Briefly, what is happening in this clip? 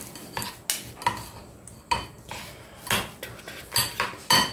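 Metal spoon and tongs clinking against the batter bowl while dipping fish in batter.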